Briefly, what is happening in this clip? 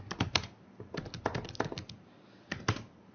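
Computer keyboard being typed on: quick runs of keystroke clicks with short pauses between them, as commands are entered.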